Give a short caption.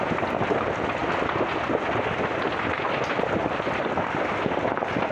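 Slash and brush of a cleared jhum field burning: a loud, dense, continuous crackling made of many small pops.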